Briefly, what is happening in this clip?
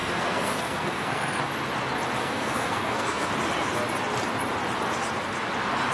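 Steady city street traffic noise mixed with the indistinct talk of a crowd gathered on the pavement.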